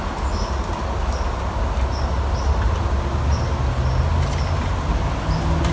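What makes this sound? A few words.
animal call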